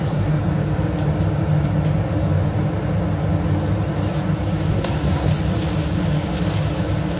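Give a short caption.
Chopped onions sizzling steadily as they fry in mustard oil in a steel kadai.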